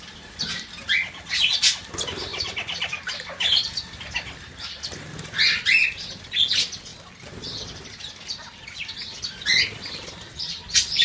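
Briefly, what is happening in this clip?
Small aviary birds bathing in a shallow water dish: wings flapping and splashing in the water, mixed with short chirps and squawks.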